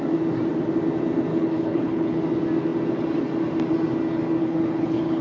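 Airliner cabin noise in flight: a steady hum of engines and rushing air, with a strong low drone and a thin high whine held throughout.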